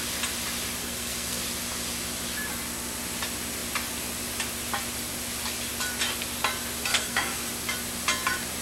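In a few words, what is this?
spatula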